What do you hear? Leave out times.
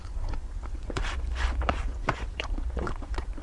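Close-miked eating sounds: wet mouth smacks and chewing of soft cream cake, mixed with a metal fork scraping and tapping on the cake tray. The clicks come irregularly over a steady low hum.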